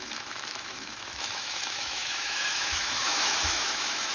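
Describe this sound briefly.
Kimchi pancake batter frying in oil in a nonstick pan.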